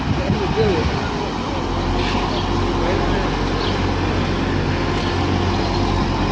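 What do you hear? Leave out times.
Class 711 diesel multiple unit running into the station and drawing to a stop.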